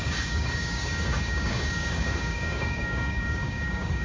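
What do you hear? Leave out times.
Freight train cars rolling by.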